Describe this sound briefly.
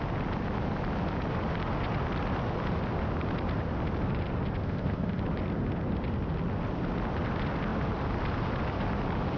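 Steady wind rush and road noise from a vehicle-mounted action camera travelling at highway speed on a wet road, with a low, even drone underneath.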